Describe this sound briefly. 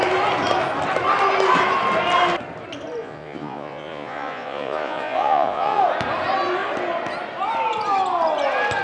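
Basketball game in a gym: a ball bouncing on the hardwood court amid players' voices.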